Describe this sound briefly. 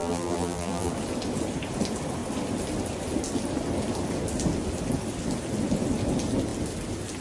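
Long roll of thunder rumbling and slowly dying away, over steady rain falling with scattered drop ticks.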